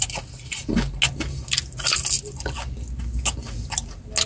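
A man biting and chewing a fried bone-in chicken wing close to the microphone: a string of sharp, irregular crunches and mouth clicks.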